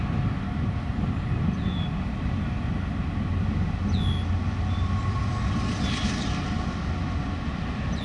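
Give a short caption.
Union Pacific grain train led by GE AC4400CW diesel locomotives passing with a steady low rumble.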